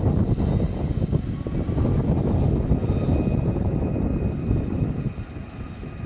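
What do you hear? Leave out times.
Hawker 900XP business jet taxiing, its twin rear-mounted Honeywell TFE731 turbofans running at taxi power: a loud low rumble with a thin high turbine whine.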